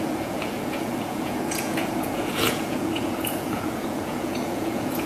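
A person chewing and eating spoonfuls of tom yum soup, with scattered wet mouth smacks and a few short sharp clicks over a steady low hum.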